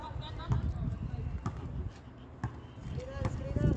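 Basketball bouncing on a concrete court: a few sharp bounces about a second apart, with players shouting.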